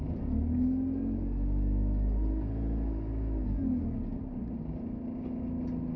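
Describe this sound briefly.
A bus engine idling at a stop.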